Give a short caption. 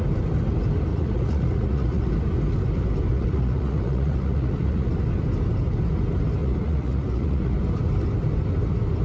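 Airbus A319 cabin noise on landing. A steady jet engine and airflow rumble carries a steady hum.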